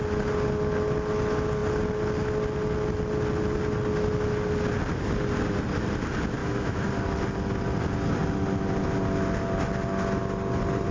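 Suzuki Hayabusa four-cylinder sportbike engine cruising at freeway speed: a steady drone under heavy wind and road rush. The engine note shifts briefly about halfway through.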